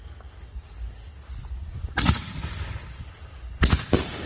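Black Cat Neon Diablo 5-inch canister shells firing from mortar tubes: three sharp booms of the launches, one a little over two seconds in and two close together near the end.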